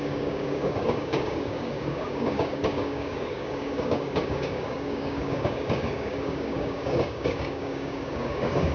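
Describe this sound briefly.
Seibu 2000 series electric train running, heard from inside the passenger car: a steady rumble with wheels clicking over rail joints.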